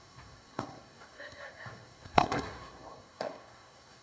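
Padel ball being struck back and forth with solid padel rackets in a rally: a few sharp hits, the loudest about two and a half seconds in. A short voice sounds between the hits.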